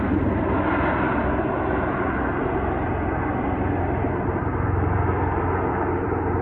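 Helicopter flying away overhead: a steady rotor and engine drone that slowly grows duller and a little quieter as it recedes.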